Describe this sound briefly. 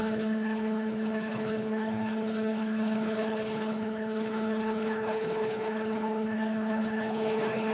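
Amano walk-behind automatic floor scrubber running, a steady motor hum with a whirring hiss as it scrubs and vacuums up the floor through its rear squeegee.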